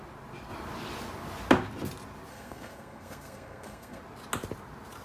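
A metal teaspoon clinking against a glass mixing bowl as baking soda is tipped in: one sharp clink about two seconds in and a softer clink near the end, over faint room tone.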